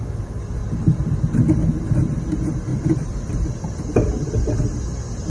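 Metal chains and hangers of a wooden swing set clinking and creaking as a saucer swing is swung, with sharper knocks and short squeaks from about three and a half seconds in, over a steady low rumble.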